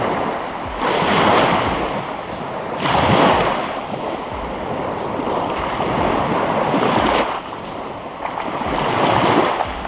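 Sea waves washing in and out, rising and falling in several washes a few seconds apart.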